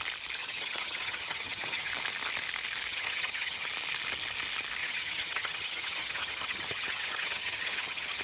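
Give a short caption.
Food frying in hot oil in a frying pan: a steady sizzle with dense crackling spatter.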